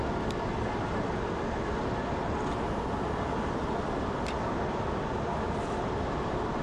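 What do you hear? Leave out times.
Boat underway: a steady motor drone mixed with wind and rushing water.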